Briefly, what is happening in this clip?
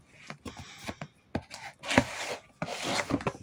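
Packaging being torn and crinkled by hand while a parcel is unpacked.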